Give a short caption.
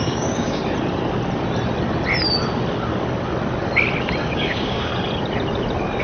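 Small songbirds chirping in the background: many short, high, quick chirps scattered throughout, over a steady outdoor background rush.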